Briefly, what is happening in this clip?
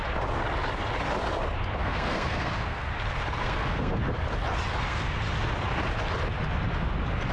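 Wind rushing over the microphone while skis scrape and rasp over icy, hard-packed snow and moguls on a downhill run.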